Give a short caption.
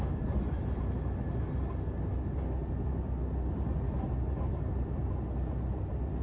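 Alexander Dennis Enviro500 double-decker bus (Euro 5) cruising at highway speed, heard from the lower deck: a steady engine drone and road and tyre noise, with a faint high steady whine running through it.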